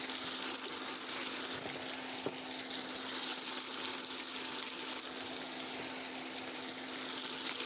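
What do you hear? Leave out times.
Raw chicken pieces frying in melted butter in a pan: a steady sizzle with fine crackling pops.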